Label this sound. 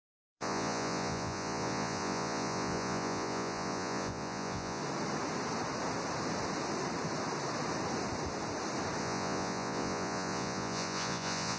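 storm wind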